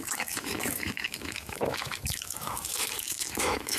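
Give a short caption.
Yangnyeom-sauced Korean fried chicken breast being bitten and chewed close to the microphone, with irregular crunches of the thin fried coating throughout.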